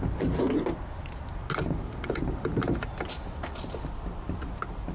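Hand tools clicking and clinking against a plastic cord-grip bushing as its nut is tightened with pliers and a wrench: scattered light clicks, with a brief high metallic ring about three and a half seconds in.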